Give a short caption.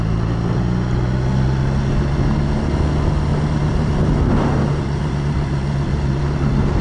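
Motorcycle engine heard from the rider's seat, pulling away after a turn.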